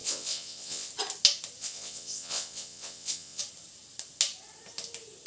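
Cumin seeds crackling and spluttering in hot oil in a non-stick kadai as they temper, with irregular sharp pops several times a second, stirred with a wooden spatula.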